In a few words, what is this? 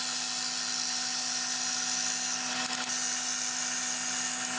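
lathe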